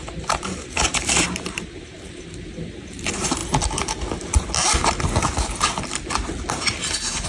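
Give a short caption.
Hands handling a Saffiano leather wallet with an aluminium card case.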